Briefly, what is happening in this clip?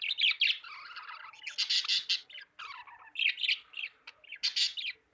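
A group of budgerigars chirping and chattering in short high calls.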